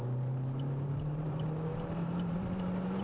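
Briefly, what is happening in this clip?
The 2011 MG6's 1.8 turbo petrol engine, running a tuning box and a straight-through exhaust, accelerating under load as heard from inside the cabin.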